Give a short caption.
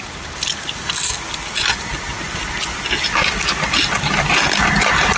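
Hand rummaging in a paperboard fries carton: scattered rustles and small scraping clicks as fries are picked out.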